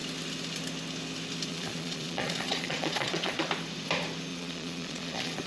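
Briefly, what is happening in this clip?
French toast frying in a buttered pan, a steady sizzle under a low hum.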